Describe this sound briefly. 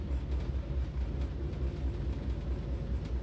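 Inside a moving passenger train's sleeper coach: a steady low rumble of the carriage running on the rails, with faint clicks.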